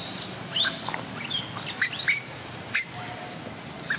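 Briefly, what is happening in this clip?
Many short, high-pitched animal chirps, squeaks and whistles, irregular and scattered, some sweeping up and down in pitch, over a faint steady low hum.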